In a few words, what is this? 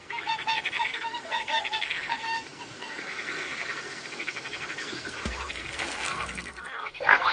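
waterbirds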